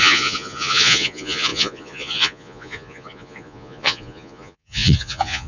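Shallow river water splashing and sloshing at the bank for about two seconds as a small tilapia is let go into it, followed by a single sharp click about four seconds in.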